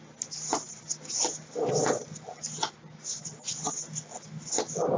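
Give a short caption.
Baseball cards slid one by one off a stack by a gloved hand.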